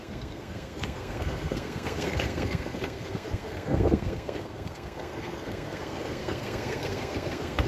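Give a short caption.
Strong gusting wind of about 40 mph rushing through the trees and buffeting the microphone, with a tarp flapping and snapping in the gusts.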